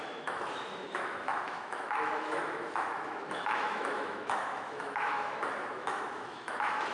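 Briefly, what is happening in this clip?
Table tennis ball clicking off the table and the players' rubber-faced paddles in quick back-and-forth strokes during play.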